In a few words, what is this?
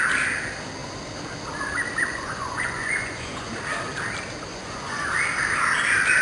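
bird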